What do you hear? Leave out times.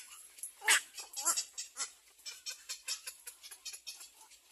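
Animal calls: fast, high chittering throughout.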